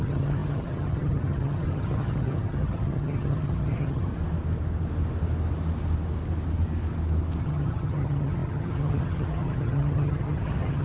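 A boat's engine running with a steady low drone, with wind noise on the microphone over it. There is one sharp knock just at the start.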